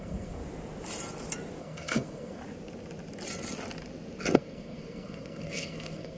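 Shovelfuls of soil and gravel tossed onto a dirt pile in a concrete channel. It makes faint, short sliding and pattering scrapes, about five of them, a second or so apart.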